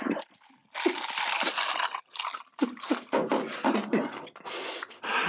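Bourbon poured into a plastic cup of ice, mixed with short breathy laughs.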